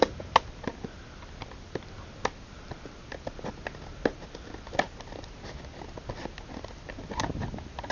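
Scissors cutting along the sides of a rigid clear plastic blister pack, with irregular sharp clicks and snaps of the plastic as it is cut and handled.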